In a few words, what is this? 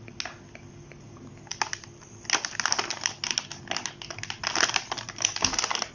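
plastic packaging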